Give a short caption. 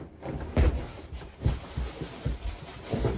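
Knocks, thumps and rustles of things being handled and set down on a table.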